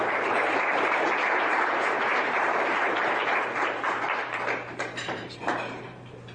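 Audience applauding. The applause is loud for about five seconds, then dies away to a few scattered claps near the end.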